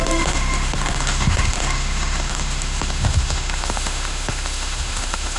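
Rain falling in a wet forest, with scattered individual drops heard as sharp irregular taps on leaves and the ground.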